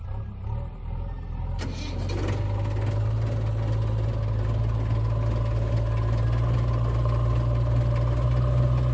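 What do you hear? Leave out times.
An engine idling with a steady low drone.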